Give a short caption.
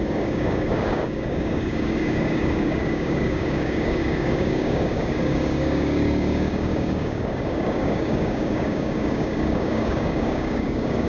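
KTM enduro motorcycle engine running under way, its pitch rising and falling as the rider goes through the gears and corners, over steady wind rush on the microphone.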